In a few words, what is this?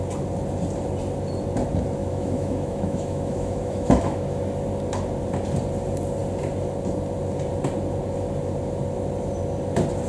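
room tone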